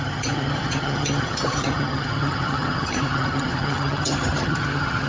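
Chopsticks stirring instant noodles in a stainless steel pot of boiling water, clicking sharply against the pot several times, over a steady low hum.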